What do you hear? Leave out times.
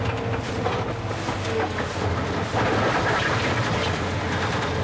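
Skid steer loader running with a hydraulically driven Sweepster hopper broom sweeping gravel off asphalt.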